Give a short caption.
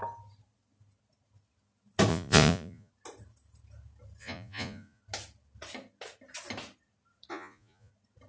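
Wooden spatula scraping and tapping against a frying pan as sauce is scraped out onto a plate.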